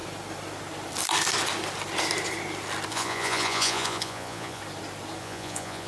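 Wooden stick scraping and tapping inside a paper cup of resin: a sharp click just over a second in, then softer scrapes and taps.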